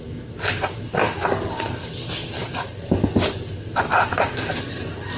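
Scattered light knocks and clicks of kitchen things being handled, about half a dozen spread over a few seconds.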